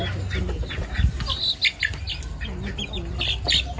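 Backyard chickens clucking and giving short high chirps, with a low thump about a second in.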